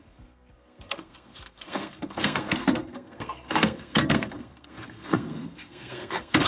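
Sheet-metal blower assembly of a Lennox air handler being slid out of its cabinet: irregular scraping and knocking of metal on metal. The sounds grow dense from about two seconds in, with the loudest knock near the end.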